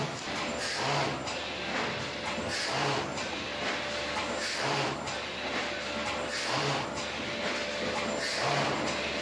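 Dupatech thermoforming machine running in a steady cycle, feeding plastic sheet through its heater. A low thump and a short hiss repeat about once a second over a steady machine hum.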